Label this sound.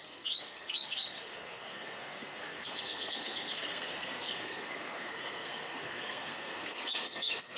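bird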